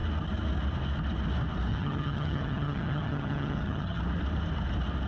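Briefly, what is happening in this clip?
Outlaw dirt kart engine at racing speed heard from on board, its pitch rising and falling as it is throttled on and off through the corners.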